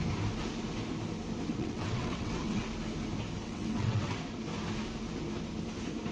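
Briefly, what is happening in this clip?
Brick-making pan mixer running, its metal rollers and scraper arms churning a grey fly ash and cement mix, a loud, dense rattling noise with many sharp clicks.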